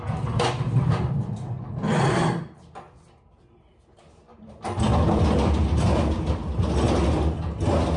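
Manual pallet jack being pushed across concrete, its wheels and forks rattling loudly from about four and a half seconds in. Before that, a few scattered clicks and knocks and a short lull.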